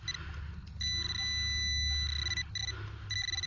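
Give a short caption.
A metal detector pinpointer beeping with a high steady tone that cuts in and out.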